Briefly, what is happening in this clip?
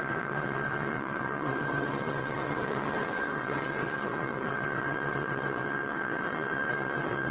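River rapids ride: churning water with the ride's machinery running, a steady mechanical hum and a constant high whine.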